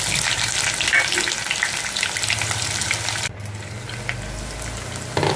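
Sliced onions sizzling in hot oil in a kadai, crackling as a wooden spatula stirs them. About three seconds in, the sizzle suddenly drops to a quieter, duller hiss, with a knock near the end.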